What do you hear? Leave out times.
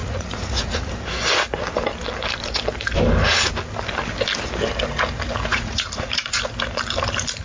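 A person biting and chewing sauced barbecue skewer meat, many small crunching bites.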